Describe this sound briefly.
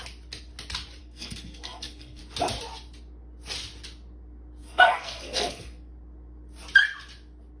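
French bulldog's claws clicking and scuffling on a tile floor as it prances in place.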